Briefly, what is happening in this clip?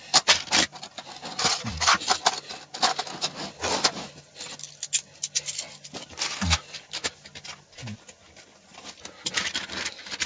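Plastic LEGO train wagons and bricks clicking, rattling and scraping on the plastic track in many short irregular knocks, as the crashed train is handled.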